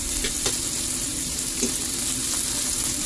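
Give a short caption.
Lamb chops and cubed potatoes sizzling steadily as they fry in a pan.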